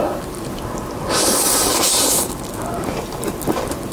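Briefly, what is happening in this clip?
Close-miked slurping and chewing of Peyang instant yakisoba noodles: a few longer loud slurps.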